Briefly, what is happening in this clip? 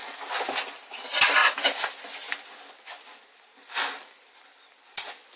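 Metal feeding tongs clicking while a savannah monitor scrabbles in loose soil substrate during tong feeding. It is a run of irregular rustling scrapes with a few sharp clicks.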